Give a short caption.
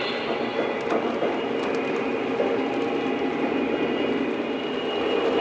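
O scale Lionel model trains running on three-rail track: a steady rolling rumble and clatter of wheels.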